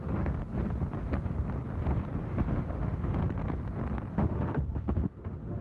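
Wind buffeting the microphone of a phone carried on a moving motorcycle: a loud, gusty low rush of air that dips briefly about five seconds in.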